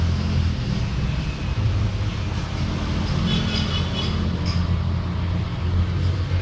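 Steady low rumble of background noise with a few faint clicks, and a brief faint high tone about three seconds in.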